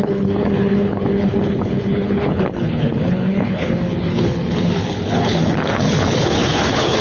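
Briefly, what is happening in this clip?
Outboard-powered race boats running flat out on the water: a steady engine drone whose pitch shifts a few times as boats pass, with wind buffeting the microphone.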